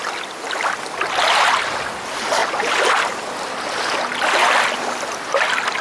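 Small waves washing up over sand, the foamy surf rising and falling every second or two.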